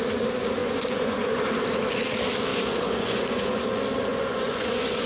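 Wild honeybee colony buzzing in a steady, even hum as its nest is opened and the comb taken out.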